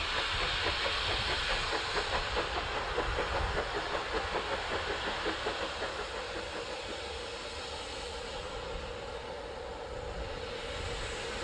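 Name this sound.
steam locomotive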